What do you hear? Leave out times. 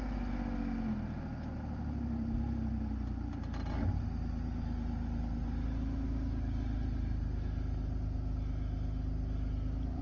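A 2006 Ford Freestyle's 3.0-litre V6 idling steadily just after a start.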